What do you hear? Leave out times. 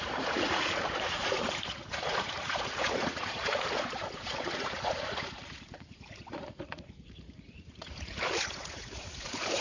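Shallow pond water splashing and sloshing as a person wades through it and gropes about in it by hand, in uneven stretches with short pauses.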